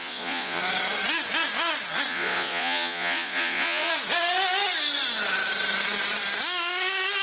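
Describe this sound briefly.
Radio-controlled off-road cars running laps on a dirt track. Their motors rise and fall in pitch again and again as they accelerate and slow, with several overlapping at once.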